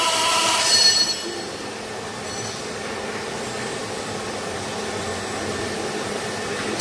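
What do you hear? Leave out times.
Robotic MIG welding arc on thick steel plate: a steady hissing crackle with a buzzing hum that steps up slightly in pitch.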